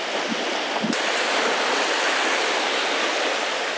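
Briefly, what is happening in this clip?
Shallow sea water washing steadily at a sandy shoreline.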